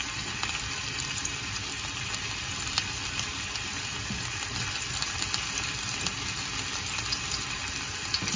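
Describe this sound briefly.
Skewered paneer seekh kebabs sizzling in oil on a grill pan, a steady hiss.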